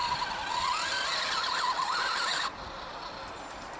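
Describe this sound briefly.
Electric motor and gearbox of a 1/12-scale RC crawler truck whining as it climbs rock.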